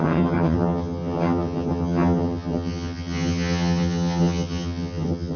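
Rally-raid 4x4 car's engine running hard as it drives past close by, the engine note and the hiss of tyres on dirt loudest about halfway through. Wind buffets the microphone throughout.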